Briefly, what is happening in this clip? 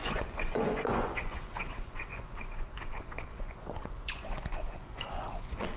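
Close-up eating sounds of cold soybean noodle soup: four loud slurps of noodles and broth.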